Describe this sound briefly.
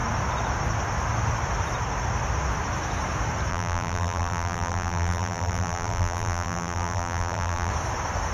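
Steady high-pitched insect chirring, like crickets, over a low outdoor rumble.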